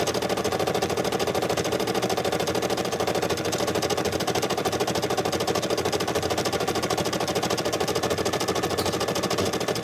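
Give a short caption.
Brother SE600 embroidery machine stitching a design, its needle running in a rapid, steady stream of strokes while the hoop carriage moves the fabric.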